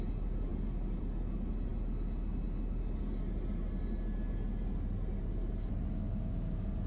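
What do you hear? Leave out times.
Helicopter's rotor and engine running steadily in flight, heard from inside the cabin: a loud, even drone with a strong low throb.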